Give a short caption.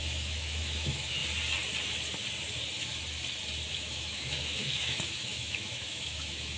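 Pakoras deep-frying in hot ghee in a kadai: a steady sizzle, with a few light clicks of a slotted spoon lifting them out.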